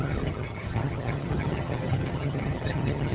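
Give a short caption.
A tour boat's engine running steadily, a low hum with wind buffeting the microphone, and faint voices of passengers in the background.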